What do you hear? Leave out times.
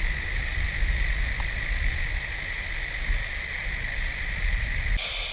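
Airbus A320's CFM56 jet engines at taxi power as the airliner taxis past.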